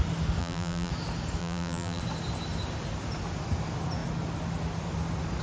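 Steady outdoor background noise with a constant low hum and a rushing haze, and a few faint, thin, high chirps near the middle.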